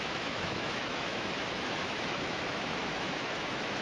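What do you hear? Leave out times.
Flash flood: a swollen creek of muddy brown water rushing and churning through its bed, a loud steady rush with no breaks.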